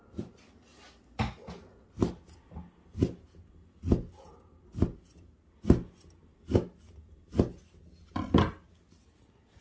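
A chef's knife cutting a rolled sheet of fresh egg pasta into tagliatelle, the blade knocking on a wooden pastry board: about ten even cuts, roughly one a second, with a quick double cut near the end.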